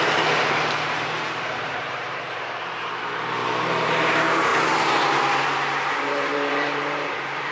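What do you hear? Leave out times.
Cars driving past at speed one after another, about four passes in all, each engine swelling up and fading away with its pitch rising and dropping through gear changes.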